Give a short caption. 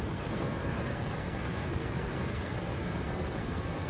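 Car engine and road noise heard inside the cabin, a steady, even rumble.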